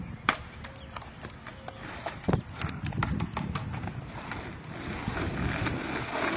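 A few sharp clacks and knocks, then skateboard wheels rolling on asphalt, the rumble growing steadily louder over the last two seconds as the board approaches.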